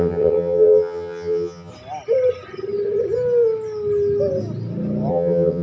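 Puter pelung (ringneck dove) cooing: two long drawn coos, each held and sliding slightly down in pitch, with short up-and-down notes between them.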